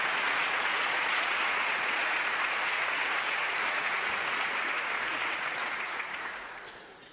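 Concert audience applauding steadily as the piano soloist comes on. The clapping dies away over the last second or two.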